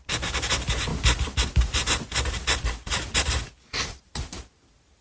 Sound effects > Objects / House appliances
Erasing a section of words